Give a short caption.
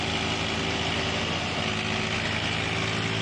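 New Holland 3630 and John Deere 5210 tractor diesel engines running hard, rope-hitched to haul a loaded sugarcane trolley through deep mud.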